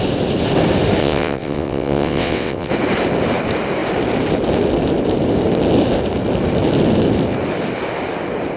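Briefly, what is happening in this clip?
Wind rushing over the camera microphone, with a snowboard sliding and carving on groomed snow.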